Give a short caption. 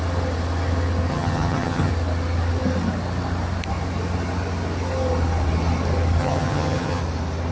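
Steady low drone of heavy diesel machinery: a trailer concrete mixer pump's engine running with an excavator working beside it.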